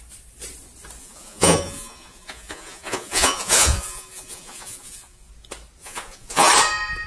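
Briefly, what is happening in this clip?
Handling noise of a Greenworks 24 V cordless circular saw: small clicks as the blade bolt is tightened with a hex key.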